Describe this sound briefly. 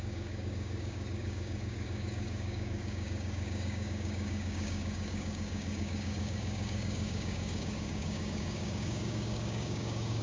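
Diesel freight locomotive approaching under power.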